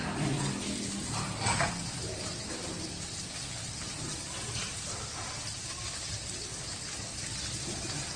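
Butter sizzling as it melts in a hot frying pan on a gas stove: a steady hiss, with a brief knock or scrape of the spatula about one and a half seconds in.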